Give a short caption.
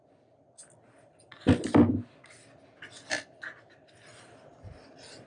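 Hands handling paper, card and twine on a journal page: rustling and light taps.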